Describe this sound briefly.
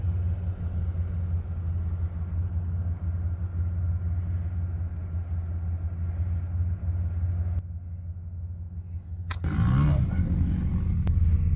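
Off-road vehicle engine running at fairly steady revs, the sound changing abruptly several times.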